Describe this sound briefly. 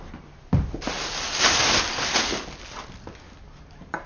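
A shot glass handled on a wooden table: a click and a low thump.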